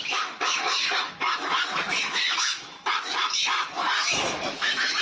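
A pack of dogs barking and growling over and over while they attack a monkey.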